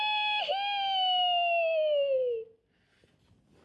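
A person's high-pitched voice holding one long cry, with a brief catch just over half a second in, then gliding slowly down in pitch for about two more seconds before stopping abruptly.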